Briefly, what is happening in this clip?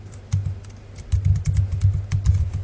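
Computer keyboard typing in bursts of quick keystrokes separated by short pauses.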